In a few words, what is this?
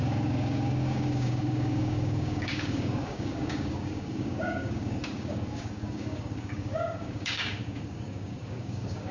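engine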